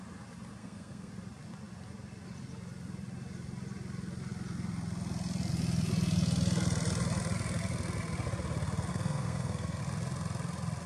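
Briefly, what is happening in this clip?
A motor vehicle passing on the road: a steady low engine rumble grows louder.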